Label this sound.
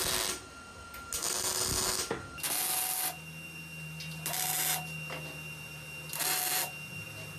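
MIG welder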